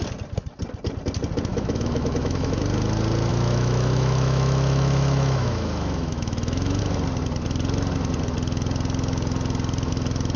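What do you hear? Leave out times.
Champion rotary lawnmower's small petrol engine being pull-started: a couple of pulls.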